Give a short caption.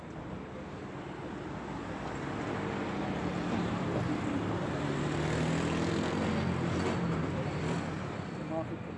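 Street traffic: a road vehicle passing.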